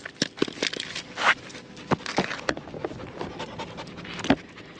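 German Shepherd puppy panting right at the microphone, in short breathy bursts, mixed with scattered clicks and rustles as the dog is handled against the camera.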